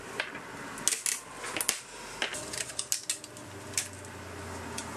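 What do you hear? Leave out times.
Irregular small clicks, cracks and snaps of 3D-printed plastic parts as they are flexed off a flexible print sheet and their support material is broken and picked away.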